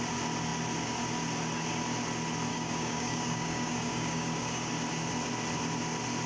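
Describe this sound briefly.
Speedboat engines running steadily under way, heard from inside the cabin: an even drone with a constant low hum and a thin whine.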